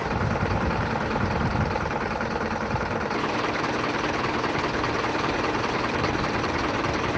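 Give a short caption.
Vehicle engines idling steadily, a fire engine among them.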